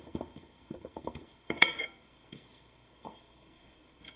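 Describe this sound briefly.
A metal table knife knocking and scraping against a plate while cutting pieces of cake.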